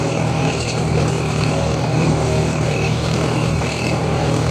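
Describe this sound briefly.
1942 Farmall M tractor's four-cylinder engine running steadily as the tractor is driven.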